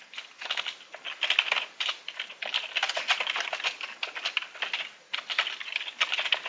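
Computer keyboard being typed on: fairly faint runs of quick key clicks with short pauses between them.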